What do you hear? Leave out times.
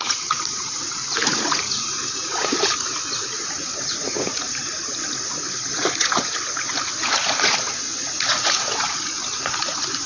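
Shallow rocky stream trickling, with many small splashes as hands work in the water.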